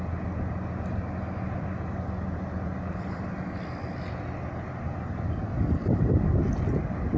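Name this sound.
wind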